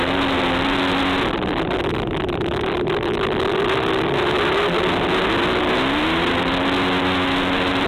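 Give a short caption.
Racing motorcycles in a short-track flat-track race, engines running hard.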